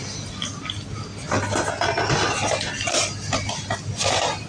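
Cardboard product boxes and a plastic downlight being handled and moved about: a series of short rustles, scrapes and light taps, the sharpest about three seconds in.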